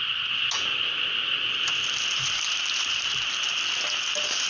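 A small stainless steel pot clinks twice as it is set down on a portable gas burner, against a steady high-pitched chorus of night creatures. From about one and a half seconds in, a crackling hiss of water boiling in the pot joins the chorus.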